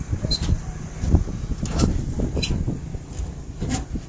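Truck engine idling with a steady low rumble, with a few light knocks and clinks scattered through it.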